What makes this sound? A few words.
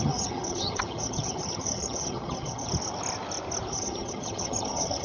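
insects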